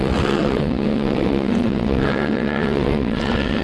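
Steady hum of a motor vehicle running close by, one low tone holding level over street noise.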